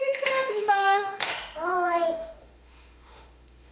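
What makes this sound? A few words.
toddler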